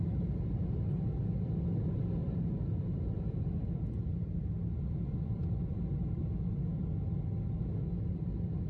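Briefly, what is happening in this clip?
Airliner's jet engines at takeoff power, heard from inside the cabin beside the engine during lift-off and the initial climb.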